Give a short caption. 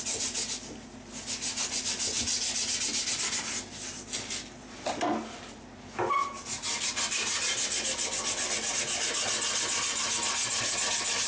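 Copper pipe being sanded clean by hand with fast back-and-forth scraping strokes, in three spells, to prepare it for soldering.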